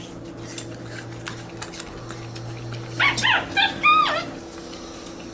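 Capuchin monkeys feeding on watermelon give a quick run of short, high squeaky calls, each rising then falling in pitch, about three seconds in. A steady low hum and a few faint clicks sit underneath.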